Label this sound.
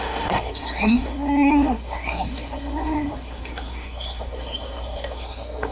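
axe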